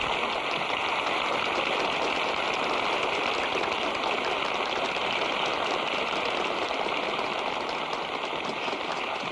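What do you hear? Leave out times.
A large concert-hall audience applauding.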